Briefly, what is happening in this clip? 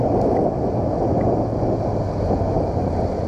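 Yamaha XJ6 motorcycle's inline-four engine running under wind noise on the microphone while riding over paving stones.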